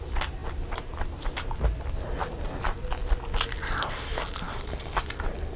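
Close-miked chewing of fried eggs dipped in chutney: wet, sticky mouth clicks and smacks several times a second, with a short louder rustle about three seconds in, over a low steady hum.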